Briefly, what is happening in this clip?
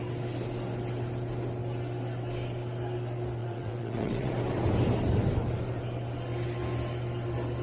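Mexico City Metro train standing at an underground platform.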